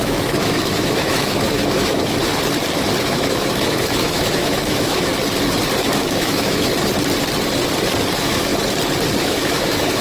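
Heavy rain hitting a moving car's windshield and roof, mixed with tyre noise on the wet road, heard from inside the cabin as a steady rushing noise.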